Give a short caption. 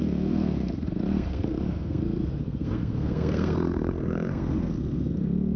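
Off-road dirt bike engine running hard on a hare scrambles course, revs rising and falling with the throttle, along with the bike's rattle.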